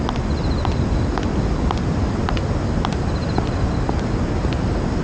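High-heeled footsteps clicking at a steady walking pace, about two steps a second, over a steady low rumble, with two faint short high trills.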